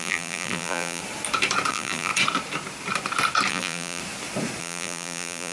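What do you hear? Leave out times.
Small plastic model railway wagons handled on the track: a run of light clicks and clatters.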